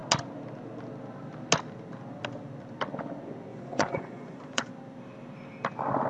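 Computer keyboard keys clicking faintly as text is typed, single clicks at uneven intervals with a few sharper ones. A brief soft rustle near the end.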